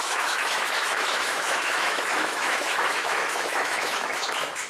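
Audience applauding, a dense patter of many hands clapping that starts suddenly and dies away near the end.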